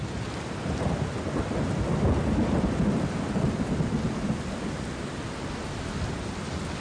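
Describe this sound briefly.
Wind buffeting the microphone of a camera carried while skiing.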